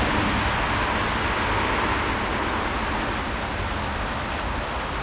Soundscapes > Nature
Town Ambiance
Capturing the ambiance on a sunday morning in a small town. Location is close to a river bank which it can be heard and a church nearby, throughout this clip the ambiance slightly changes because of the sound recorders reposition. in this clip you can hear: #1:18 church bell #2:49 train in the distance #8:20 stranger passing by on a gravel path #11:50 & #21:00 heavy farming machinery and finishing with another church bell.
cars, machinery, ambiance, distant, morning